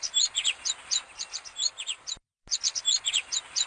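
Small birds chirping in rapid, quick high notes. The sound cuts out abruptly for a moment about two and a half seconds in, then starts again.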